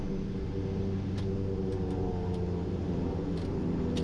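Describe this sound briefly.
The twin PT6A turboprop engines and propellers of a Beechcraft King Air A100 droning, heard inside the cockpit.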